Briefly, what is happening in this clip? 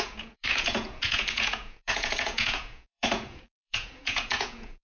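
Typing on a computer keyboard.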